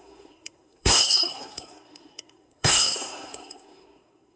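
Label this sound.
pistol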